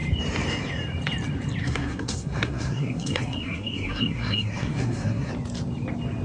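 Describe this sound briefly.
A songbird calling in runs of quick, repeated high chirps, phrase after phrase, over faint outdoor background noise.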